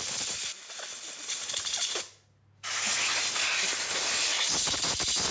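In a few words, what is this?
air blow gun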